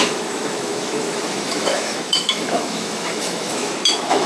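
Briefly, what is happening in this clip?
Cutlery clinking and scraping against plates during a meal: a few scattered sharp clinks and one duller knock against a steady background hum.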